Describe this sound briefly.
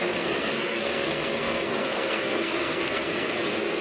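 Several motorcycles running hard together as they circle the wall of a wooden wall-of-death drum. Their engines blend into one loud, steady drone with no gaps.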